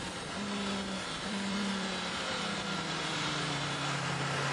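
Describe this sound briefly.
Onboard sound of a Honda CBR Fireblade's inline-four engine at speed, with heavy wind rush on the microphone.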